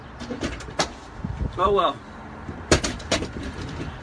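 A few sharp knocks and clicks, one about a second in and two near the end, with a man briefly saying "oh well" between them.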